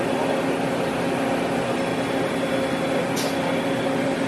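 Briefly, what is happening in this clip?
Matsuura Cublex-42 5-axis CNC machining center running with a steady hum and whine.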